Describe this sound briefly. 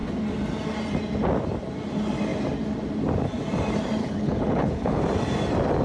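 BNSF double-stack intermodal freight train passing close by at speed.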